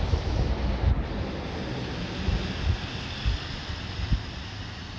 Soundscapes > Urban
A bus passing the recorder in a roundabout. Recorded on a Samsung Galaxy A54 5G. The recording was made during a windy and rainy afternoon in Tampere.